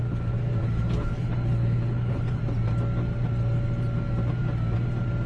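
McCormick MC130 tractor engine running steadily under load while pulling a disc harrow, heard from inside the cab: an even, deep drone with a thin, steady whine above it.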